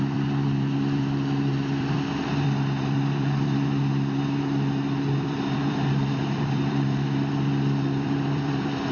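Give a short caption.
Deutz-Fahr 5690 HTS combine harvester running steadily under load while cutting barley: a constant engine drone over the whir of its header and threshing machinery.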